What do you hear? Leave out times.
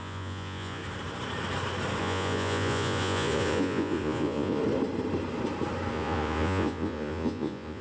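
Steam locomotive C61 20, a Hudson-type express engine, passing close by with its train of passenger coaches.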